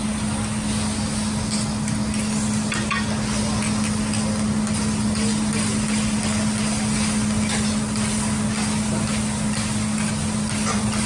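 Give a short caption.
Food sizzling on a flat steel teppanyaki griddle while a metal spatula and knife scrape and tap against the plate in irregular clicks, cutting and turning cubes of steak and chicken. A steady low hum runs underneath.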